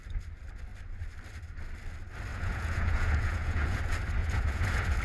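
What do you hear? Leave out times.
Skis hissing over snow on a downhill run, with wind rumbling on the action-camera microphone.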